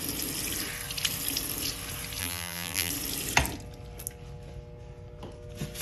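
Water running from a bathroom sink faucet into the basin, then shut off with a click of the lever handle about three and a half seconds in.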